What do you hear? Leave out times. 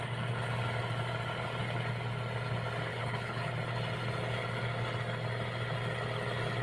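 New Holland Clayson combine harvester running steadily while cutting rice, its diesel engine and threshing machinery making a constant drone with a strong low hum.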